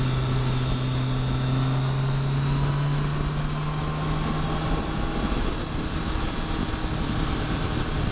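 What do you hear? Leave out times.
Kawasaki Concours ZG1000's inline-four engine running at a steady cruise under wind noise.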